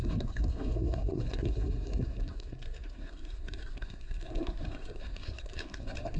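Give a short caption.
Water sloshing and surging around a camera held underwater, heard as a muffled, uneven low rumble with small clicks and splashes.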